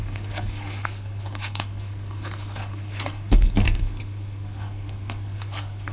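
Light clicks and rustles of paper and card being handled by hand, with one louder thump about three and a half seconds in, over a steady low hum.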